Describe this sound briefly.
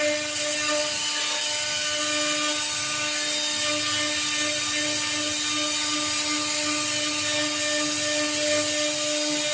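J-1325 CNC router spindle running at speed with a steady high whine as its bit carves a relief pattern into a teak door panel, the cutting adding a rough, hissing noise.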